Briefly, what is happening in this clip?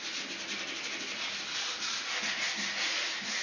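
80-grit sandpaper rubbed by hand over a stained and polyurethaned fiberglass door in repeated back-and-forth strokes, a steady scratchy hiss. It is a light scuff-sanding to take off flaking stain and poly and give the surface a tooth for primer.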